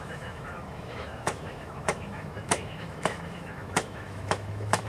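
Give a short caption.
Cox glow-plug model airplane engine, a small single-cylinder two-stroke on nitro fuel, being hand-flipped by its propeller: a sharp click with each flip, about eleven at uneven intervals. It is firing on the flips but not catching and running.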